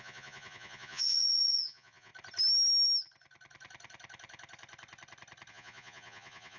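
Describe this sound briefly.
Small live-steam model vertical steam engine running with a rapid, even chuffing.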